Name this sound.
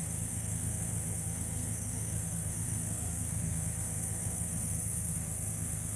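car engine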